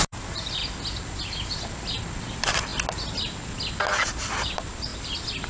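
A handful of sharp clicks, about a second apart, from hand tools being handled: a socket set and ratchet laid down on concrete and fitted to the compressor's pump. Faint bird chirps sound behind.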